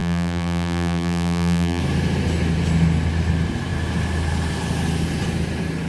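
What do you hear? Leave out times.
Class 222 Meridian diesel multiple unit accelerating out of the station past the platform.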